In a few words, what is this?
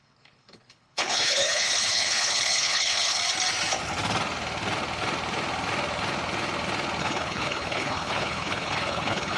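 generator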